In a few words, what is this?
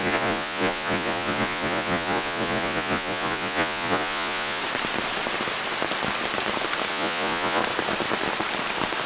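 rain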